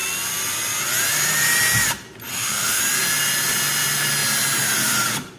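Cordless drill-driver driving a screw, set to a low clutch setting, running in two long bursts with a short pause between them, the motor whine rising as each burst spins up, then a brief blip near the end.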